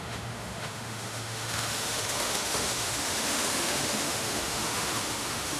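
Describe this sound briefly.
PDQ ProTouch Tandem automatic car wash running a wash cycle.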